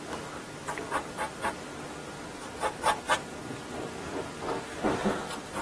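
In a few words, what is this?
pencil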